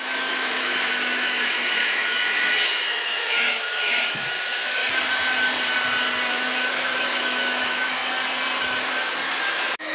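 Electric rotary polisher's motor running at a steady speed, a continuous whine, as its pad buffs painted bodywork. After a brief break near the end it starts again slightly higher in pitch.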